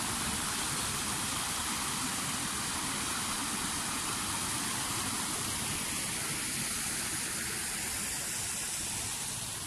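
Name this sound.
water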